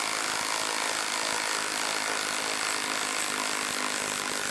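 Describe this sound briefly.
Milwaukee M18 Fuel 2960-20 cordless impact wrench hammering steadily at full speed as it backs a 5/8-inch by 8-inch lag bolt out of a wooden log.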